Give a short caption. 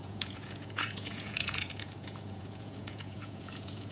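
Snap-off utility knife blade shaving a dry, painted and varnished bar of soap: irregular crisp crackles and scrapes as brittle curls break away.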